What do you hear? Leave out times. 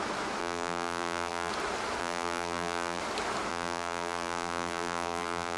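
Steady water noise with faint scattered ticks.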